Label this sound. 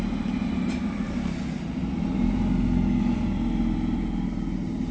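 diesel railcar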